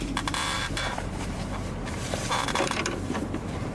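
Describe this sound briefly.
Pliers clinking and scraping on metal: irregular small metallic clicks and scrapes as they work at a brake hose's retaining clip on its steel bracket, with louder scraping spells now and then.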